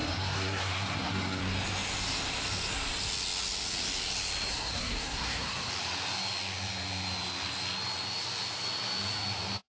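Pneumatic random orbital sander with a 36-grit pad running fast on cured fiberglass fairing putty: a steady high whine over a hiss, with a low hum underneath that thins out about five and a half seconds in.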